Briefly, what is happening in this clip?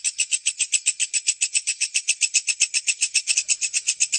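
Walang kecek (a katydid, or bush cricket) singing: a loud, high-pitched trill of rapid, even pulses.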